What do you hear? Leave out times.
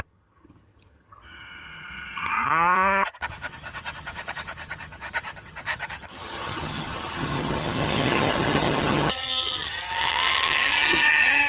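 A run of separate farm-animal recordings. Cattle mooing comes first.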